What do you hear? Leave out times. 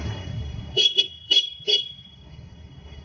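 Honda Beat scooter beeping four short, loud times in quick succession.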